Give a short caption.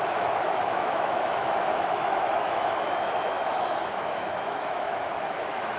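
Loud, steady roar of a large football stadium crowd cheering.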